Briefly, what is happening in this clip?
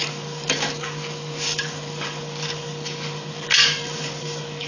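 Hot glue gun and batting being handled on a tile counter: a few sharp clacks of hard plastic.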